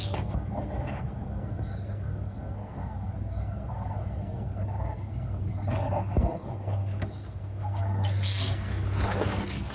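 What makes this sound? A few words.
woodcock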